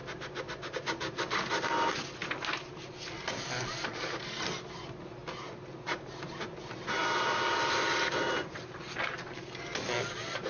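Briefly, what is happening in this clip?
Portable inkjet printer working through a print job.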